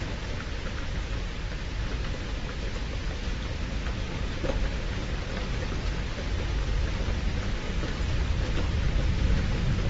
Berlin Bürknerstr., backyard window - Hinterhof / backyard ambience, light rain and thunder
00:35 Berlin Bürknerstr., backyard window, light rain and distant thunderstorm around midnight
(remote microphone: AOM5024HDR | RasPi Zero /w IQAudio Zero | 4G modem
Berlin, Germany, 14 July, ~01:00